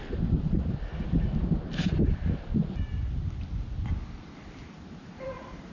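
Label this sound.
shotgun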